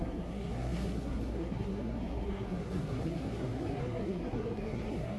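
Steady low hum and rumble of a yacht cabin's air conditioning, even and unchanging.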